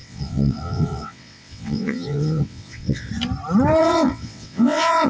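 Cattle mooing: four short moos, each rising and then falling in pitch, the last one and a half, about three and a half and four and a half seconds in, the loudest.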